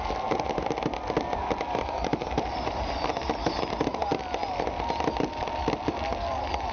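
Dense fireworks barrage: continuous rapid crackling and bangs, with a wavering whistle held near one pitch underneath.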